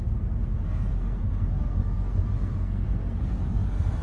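Steady rumble of wind buffeting the microphone mixed with engine and road noise from a moving vehicle.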